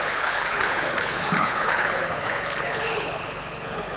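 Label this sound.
applause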